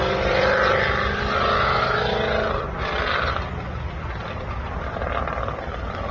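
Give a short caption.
1997 Ford Mustang Cobra's 4.6-litre DOHC V8 on an open 2.5-inch exhaust with an x-pipe and no catalytic converters or mufflers, accelerating hard. Its pitch rises in three pulls with short breaks at the gear changes.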